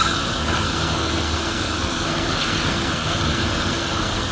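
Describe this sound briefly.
Steady industrial machinery drone filling a large metal fabrication hall, an even rushing noise with a low hum.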